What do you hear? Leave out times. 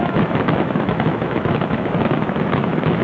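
A large fireworks display at full intensity: many shells bursting and crackling in a dense, unbroken stream of bangs.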